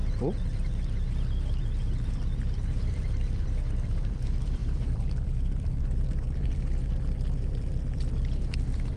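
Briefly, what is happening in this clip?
Fishing boat's engine running with a steady low drone.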